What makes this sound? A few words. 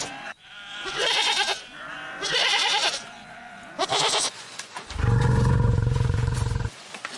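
goat, bison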